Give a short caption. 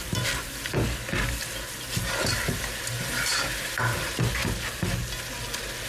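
A spoon stirring flaked salted codfish in a hot metal pot, knocking and scraping against the pan many times over a steady sizzle.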